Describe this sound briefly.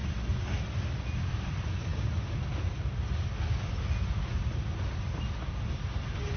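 Loaded oil tank cars of a heavy freight train rolling slowly past, a steady low rumble of steel wheels on the rails.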